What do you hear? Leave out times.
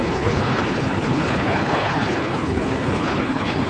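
Boeing 737-700's twin CFM56-7B turbofan engines at takeoff thrust: loud, steady jet noise through the takeoff roll, lift-off and climb-out.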